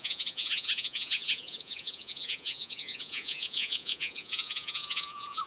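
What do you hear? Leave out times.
Black-browed reed warbler singing: a long, fast run of many short, varied notes, louder and softer by turns, with a few lower whistled notes that sweep upward now and then.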